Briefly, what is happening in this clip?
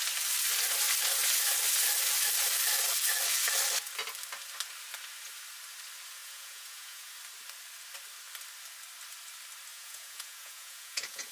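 A few light utensil clinks and knocks.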